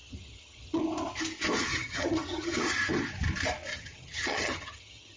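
Thick metal cooking pot clanking and scraping against a gas stove as it is turned and taken off the burner: a string of irregular knocks and scrapes that stops about a second before the end.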